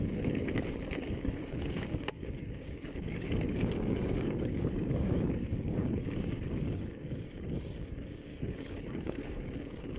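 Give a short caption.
Wind buffeting the microphone.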